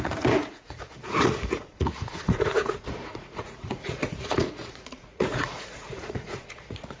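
A cardboard shipping box being opened and unpacked by hand: cardboard scraping, crinkling and knocking in irregular bursts, the loudest about half a second in.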